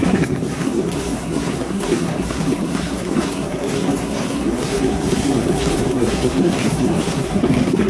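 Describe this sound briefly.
Folding portable mini washing machine on its spin cycle.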